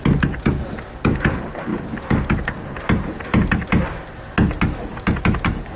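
A pen stylus tapping and clicking on a tablet's writing surface as handwritten letters are drawn, with irregular sharp taps about three a second.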